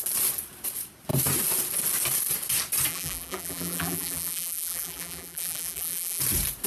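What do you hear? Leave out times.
Jewelry being rummaged through by hand.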